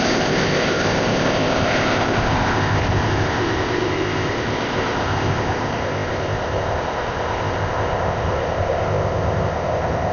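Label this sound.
jet airliner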